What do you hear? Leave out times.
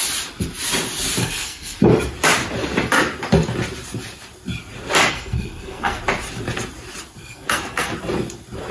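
Wooden rolling pin rolling out a thin sheet of fresh egg pasta dough on a wooden table: a run of irregular knocks and rolling strokes as the pin is pushed and pulled and the sheet is handled.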